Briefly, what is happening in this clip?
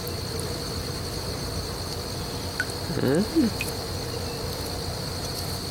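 Crickets chirping in a steady high trill, with a few faint clicks and short handling sounds from wet brick pieces being turned over in the hands.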